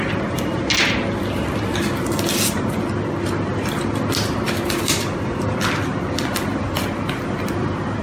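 Hands handling adhesive foam pads and their paper backing: scattered light rustles and clicks, over a steady low room hum.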